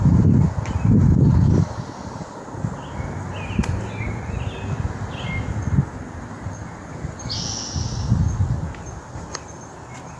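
Outdoor garden ambience with a few short, faint bird chirps. Low rumbling noise hits the microphone during the first two seconds and again near the end.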